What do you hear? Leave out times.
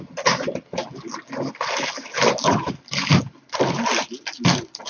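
Cardboard trading-card boxes and foil-wrapped card packs being handled and a box torn open: a run of irregular crinkles, rustles and scrapes.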